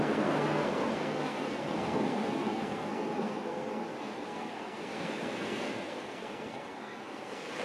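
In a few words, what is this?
sea waves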